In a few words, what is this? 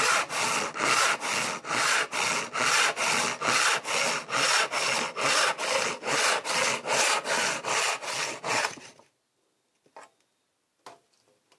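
hand saw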